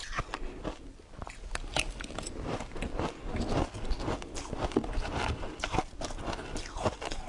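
Close-miked chewing of shaved ice: a quick, irregular run of crisp crunches, with a metal spoon scraping and scooping ice in a plastic bowl.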